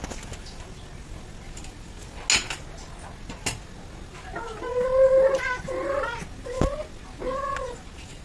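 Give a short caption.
Domestic cats in heat yowling during mating: short, wavering calls repeated in clusters of several.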